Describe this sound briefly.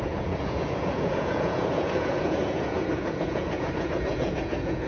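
Freight cars of a passing Norfolk Southern mixed freight train rolling by at steady speed: a continuous rumble of steel wheels on the rails with a running clickety-clack of wheel clicks.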